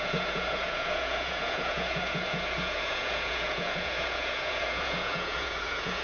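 Handheld craft heat gun running steadily, blowing hot air to dry paint on a paper art page: an even rush of air with a faint steady motor whine.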